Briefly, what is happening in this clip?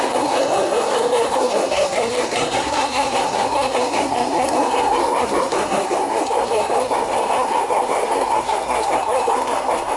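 Garden-scale model steam locomotive running with its train.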